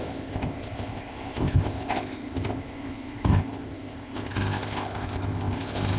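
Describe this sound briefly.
Garbage truck's engine running close by, with scattered knocks and clanks and a few bursts of hiss.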